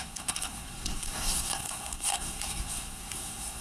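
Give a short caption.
Irregular light plastic clicks and knocks from a plastic smoke detector and its mounting base being handled and twisted.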